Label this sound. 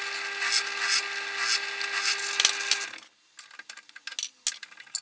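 drill press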